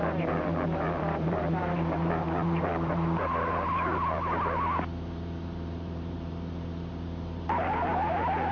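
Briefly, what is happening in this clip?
Cessna 172S's four-cylinder engine and two-blade propeller droning steadily in cruise flight, inside the cockpit.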